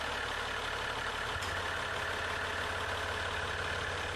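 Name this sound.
diesel engine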